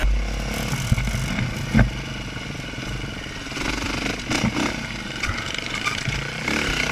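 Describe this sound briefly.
Dirt bike engine revving up and down under hard riding over rough trail, heard close from the bike, with knocks and clatter over bumps.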